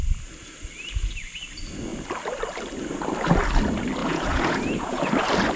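Creek water splashing and rushing, growing louder about two seconds in, with wind buffeting the microphone and a steady high-pitched hum underneath.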